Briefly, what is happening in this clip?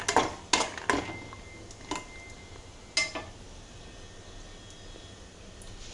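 Metal spoon clinking and scraping against a metal kadai while stirring peanuts roasting in a little oil.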